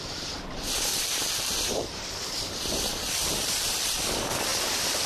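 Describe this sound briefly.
Wind buffeting the microphone on a moving boat, rising and falling in gusts, over water rushing past the hull and the low, steady hum of the boat's motor.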